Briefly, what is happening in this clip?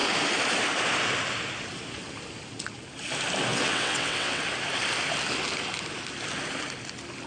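Small waves washing up onto the shore, two swells of surf that each rise quickly and slowly die away.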